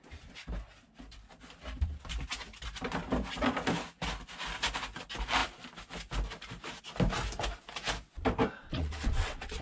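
Close clicks, knocks and rustling of hands working inside a boat's battery compartment, with low thumps, busier from about one and a half seconds in.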